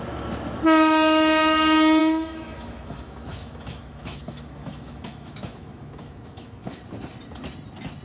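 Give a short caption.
Alishan Forest Railway narrow-gauge diesel locomotive approaching, its engine rumble growing louder.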